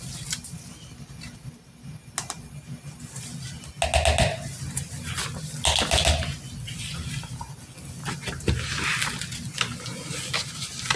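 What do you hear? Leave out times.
Light clicks, taps and rustles of red plastic measuring spoons, a plastic mica jar and a clear plastic cup being handled with gloved hands. Two short clusters of rapid clicking.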